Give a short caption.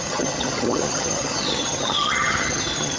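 Wild forest and swamp ambience.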